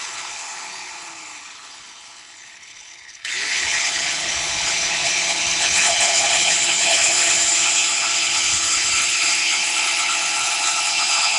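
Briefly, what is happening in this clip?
Electric angle grinder with an abrasive disc cutting into PVC pipe.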